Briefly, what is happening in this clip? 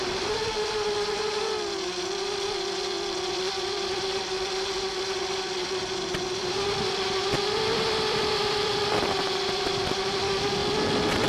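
Racing mini-quadcopter's electric motors and propellers buzzing in flight, their pitch rising and falling with the throttle, heard over the FPV video link's audio.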